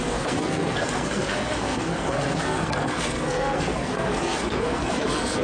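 Indistinct talking of several people close by, with scattered footsteps on a paved street.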